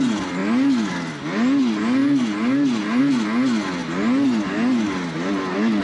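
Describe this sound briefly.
Snowmobile engine revving up and down again and again as the sled is ridden through deep powder snow.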